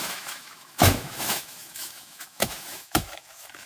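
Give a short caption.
A blade chopping and tearing through plant stalks: an irregular series of sharp strokes.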